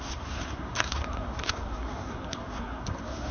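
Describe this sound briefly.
Old newsprint rustling and crinkling in irregular bursts as homemade newspaper sleeves around 45 rpm singles are handled, over a steady low hum.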